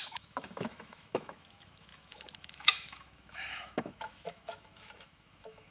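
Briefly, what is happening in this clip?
Wooden paddle knocking and scraping against the hull of a wooden canoe: a scatter of irregular knocks.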